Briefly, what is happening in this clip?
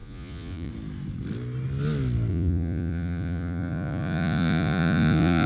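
Kawasaki 140 dirt bike engine revving up and down as it is ridden fast through a set of rollers, the pitch rising and falling over each bump and growing steadily louder as the bike approaches.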